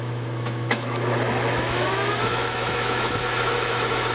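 Metal lathe starting up: a steady motor hum, a click about a second in, then the spindle and chuck spin up with a rising whine that levels off into a steady run.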